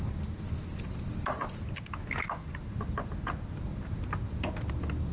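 Small plastic littleBits modules clicking as they are handled and snapped together by their magnetic connectors: a few light, irregular clicks, the loudest about a second and a half and two to two and a half seconds in, over a faint low background hum.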